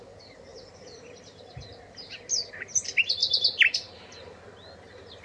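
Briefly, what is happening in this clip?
Songbirds singing: scattered short high chirps.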